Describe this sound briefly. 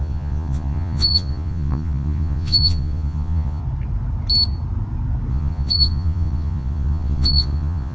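Ultragauge MX OBD2 gauge beeping on each press of its button as its menu pages through the gauge list.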